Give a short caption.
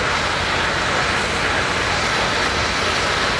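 Union Pacific Big Boy 4014, a 4-8-8-4 articulated steam locomotive, blowing off steam low around its cylinders and running gear: a steady loud hiss that slowly grows louder.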